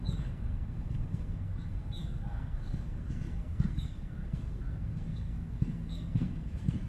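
Outdoor ambience: a small bird repeats a short, high chirp about once a second, with a few softer arched bird notes partway through, over a steady low rumble.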